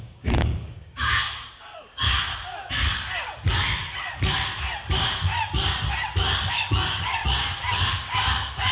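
A man shouting or praying loudly into a handheld microphone over a hall PA, with heavy thuds. Two sharp knocks open it, and thuds then continue about twice a second under the voice.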